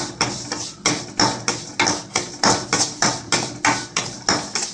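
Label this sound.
spoon and pan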